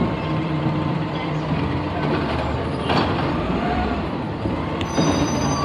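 Automated side-loader garbage truck's diesel engine running steadily while its hydraulic arm works the carts, with a sharp knock about three seconds in and another clunk near the end.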